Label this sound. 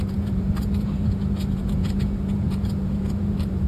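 paintbrush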